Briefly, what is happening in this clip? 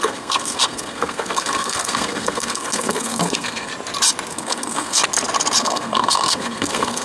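Irregular light metallic clicks and clinks of small steel screws being picked from a pile and fitted by hand into the printer's metal frame plates.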